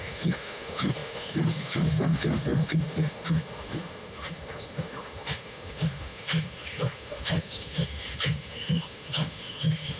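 Steam locomotive 23 1097, a DR class 23.10 two-cylinder 2-6-2, pulling a train away: exhaust chuffs about two a second over a steady hiss of steam from the cylinders. A louder run of quicker beats comes around one and a half to two and a half seconds in.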